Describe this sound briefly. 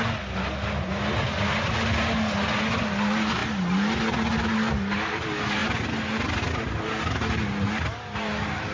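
Off-road 4x4 engines revving hard under load, the pitch rising and falling as the vehicles plough through deep mud. Spinning tyres throw mud with a loud hiss and spatter in surges.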